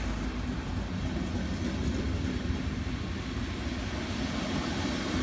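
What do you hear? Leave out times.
Passenger coaches and double-deck car-carrier wagons of a train arriving at a station roll slowly past, the wheels rumbling and clicking over the rail joints.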